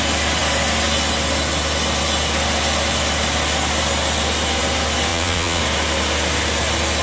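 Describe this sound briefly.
Sawmill band saw and its drive running with a steady low drone.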